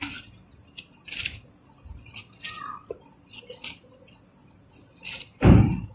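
Thin dry rotis being torn and crumpled by hand in a steel tray: short crisp rustles and crackles about once a second, with a louder crunch and thump about five and a half seconds in.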